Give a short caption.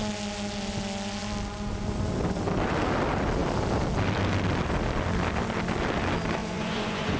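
Quadcopter's electric motors and propellers buzzing right beside the camera, the pitch rising and falling as it manoeuvres, with wind buffeting the microphone now and then.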